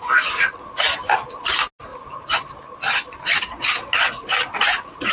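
Metal lens rings being screwed onto the front filter thread of a camera lens by hand. The threads give a run of short rasping scrapes, about three a second, with a brief pause a little over one and a half seconds in.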